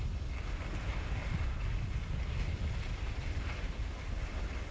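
Wind buffeting the microphone: a steady, loud low rumble with a hiss above it.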